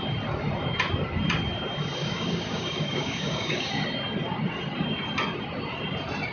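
Hand-cranked winch of a 3 m manual telescopic light-tower mast being wound to raise the mast: steady gear and ratchet noise with a few sharper clicks.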